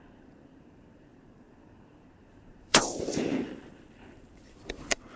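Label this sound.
rifle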